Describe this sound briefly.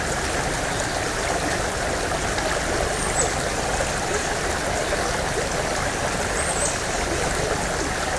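Creek water running steadily, a faint even rush.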